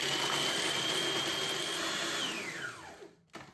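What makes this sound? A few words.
food processor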